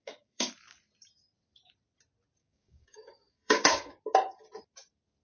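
A few separate light clicks and knocks of dishes and food being handled as eating begins, the loudest cluster about four seconds in.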